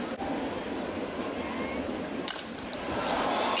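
A baseball cracking off the end of a wooden bat about two-thirds of the way in, over a steady stadium crowd murmur. The crowd noise swells just after the hit.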